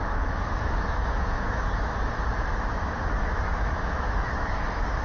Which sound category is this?
Soundscapes > Nature